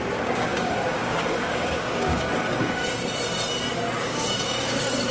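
Butcher's meat band saw running and cutting through a raw leg of meat and bone, a steady whine. Its hiss turns brighter about two and a half seconds in.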